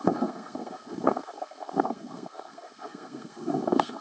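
Footsteps crunching in snow, two people walking at an uneven pace.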